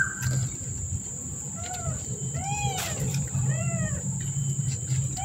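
A very young kitten mewing: short, high-pitched cries that rise and fall, several in a row, the clearest in the second half. A steady high insect drone runs underneath.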